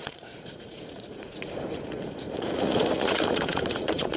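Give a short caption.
Mountain bike descending a rough dirt forest trail: tyres running over the ground and the bike clattering and rattling over bumps. The rattling comes in three rough stretches, with smoother, quieter running between them.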